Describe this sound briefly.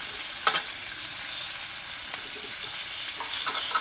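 Food sizzling steadily as it fries on a hot cooking surface, with occasional sharp taps and scrapes of a cooking utensil.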